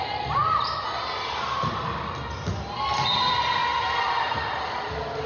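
Gym sounds during a volleyball match, echoing in a large hall: crowd voices and shouts, with a sharp squeak about half a second in and scattered thuds of ball contacts and footwork on the court.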